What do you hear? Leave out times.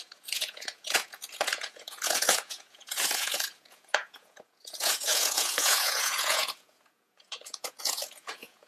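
Glossy gift-wrapping paper being torn open and crumpled by hand: a run of irregular rips and rustles.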